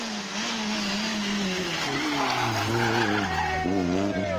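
Rally car's engine coming closer. The pitch falls in steps as the car brakes and shifts down for a tight hairpin, then climbs again near the end as it accelerates out of the bend.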